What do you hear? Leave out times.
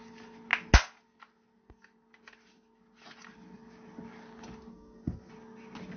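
Hard plastic clicks and taps as the 3D-printed pen holder's parts are handled and its cover is pressed onto the base.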